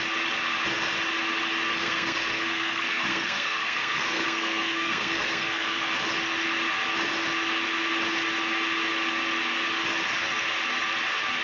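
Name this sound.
milling machine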